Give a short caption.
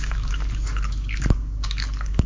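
Two Shiba Inu dogs chewing raw salmon heads and bones, with a steady run of irregular wet crunches and clicks.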